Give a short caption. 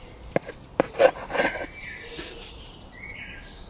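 Small birds chirping outdoors, with a few sharp knocks of a knife against a wooden board while dough is cut.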